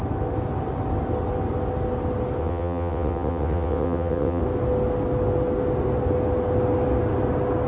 Grevenbroich, Germany - Garzweiler mine atmosphere at night, distant bleeping trains
The trains carrying coal from the mine to the nearby power stations bleep as they move. It is a stormy night and the sound come and goes in the wind.
1 November 2012, ~18:00